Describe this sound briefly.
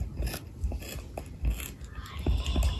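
Dog gnawing and biting on a wooden cat toy tower: irregular sharp clicks and knocks of teeth on wood, with low thumps as the toy is pushed about.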